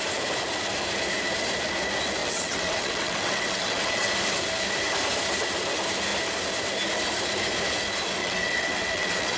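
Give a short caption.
Freight train of loaded coal cars rolling past at a steady speed: a continuous loud rumble and rattle of steel wheels on rail, with steady high-pitched tones ringing over it.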